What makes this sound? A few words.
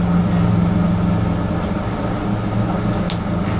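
hum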